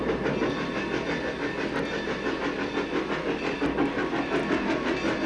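Pennsylvania Railroad K4s Pacific steam locomotive passing close with a passenger train: a rapid, even run of chuffs and wheel clatter.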